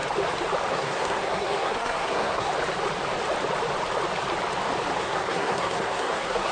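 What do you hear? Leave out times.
Steady rushing of a flowing stream, an even wash of water with no rise and fall.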